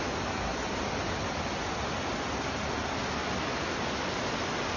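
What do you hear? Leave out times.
Steady rush of heavy rain and muddy floodwater torrenting down a street.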